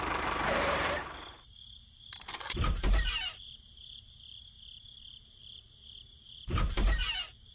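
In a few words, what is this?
toy motor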